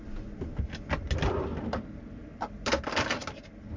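Clicks, knocks and rustling of kitchen items and food packaging being handled, thickest about three seconds in.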